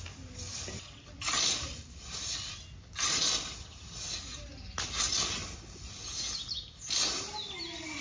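Hand scythe swishing through long grass, five cutting strokes spaced about two seconds apart.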